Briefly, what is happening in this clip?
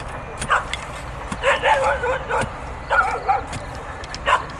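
Iron digging bar chopping into dry earth and grass roots, with faint clicking strikes throughout.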